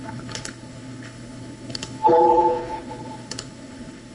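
Computer mouse clicks, including a quick double-click about half a second in. About two seconds in comes the Windows system chime for a User Account Control prompt, a chord of several ringing tones that starts suddenly and fades out over about a second.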